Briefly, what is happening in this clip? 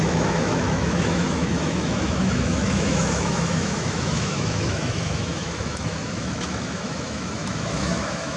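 Utility bucket truck's engine idling steadily.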